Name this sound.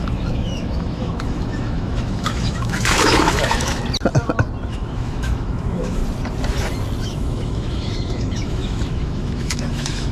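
splash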